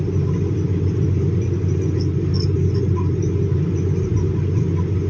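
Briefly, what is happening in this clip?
Steady low background hum with faint, irregular light ticks scattered through it.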